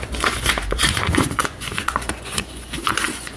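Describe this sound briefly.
Brown kraft packing paper crinkling and rustling as it is carefully unfolded from around a wrapped book, with many small irregular crackles.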